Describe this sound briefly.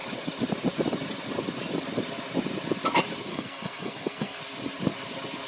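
A steady mechanical hum runs under clicks, taps and scraping as wooden pieces and tools are handled on a tabletop.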